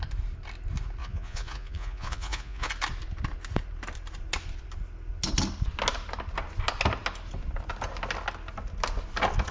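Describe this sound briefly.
Large black heat-shrink tube crinkling and rustling.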